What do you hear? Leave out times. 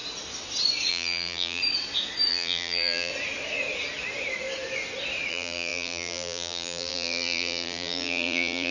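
A chorus of many wild birds calling and singing over one another.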